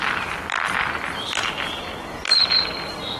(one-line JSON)
{"title": "inside the pool, mariborski otok - clapping echos", "date": "2017-04-10 16:50:00", "description": "flattering echo sensing inside the empty pool, by OR poiesis and unosonic\n(Sony PCM D50)", "latitude": "46.57", "longitude": "15.61", "altitude": "258", "timezone": "Europe/Ljubljana"}